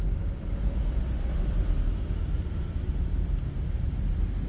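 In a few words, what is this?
rumble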